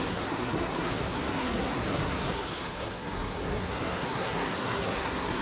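Sea surf washing in over rocks close by: a steady rush of churning water that eases briefly about three seconds in.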